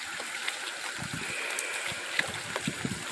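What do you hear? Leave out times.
Light rain still falling on a wet paved street.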